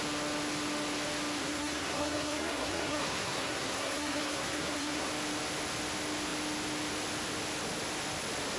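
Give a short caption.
Electric motor and three-blade propeller of an RC Wildcat model in flight, heard from a camera on the wing: a steady propeller hum under heavy wind rush.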